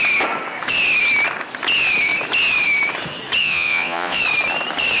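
Whistling fireworks going off in quick succession, about one a second, each a loud short whistle falling slightly in pitch and cutting off sharply.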